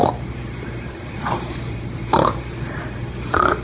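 A young child making short, noisy vocal sounds like grunts or snorts: three loud ones, near the start, a little past halfway and near the end, with a fainter one between.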